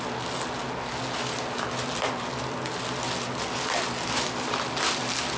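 Clear plastic shipping bag crinkling and rustling as hands pull and stretch it to get it open, with a sharp crackle about two seconds in and another near four seconds. A steady low hum runs underneath.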